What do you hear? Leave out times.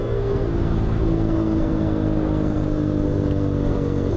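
Single-cylinder 160 cc motorcycle engine running while riding, its pitch rising and falling with the throttle. The pitch breaks briefly several times.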